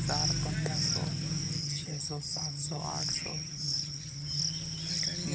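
Insects chirping in an even, pulsing chorus, with brief scattered vocal sounds over a steady low hum.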